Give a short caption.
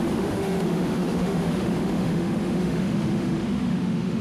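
A field of winged sprintcars with methanol-burning V8 engines running together, a continuous dense engine noise whose pitch rises and falls as the cars throttle on and off and pass by.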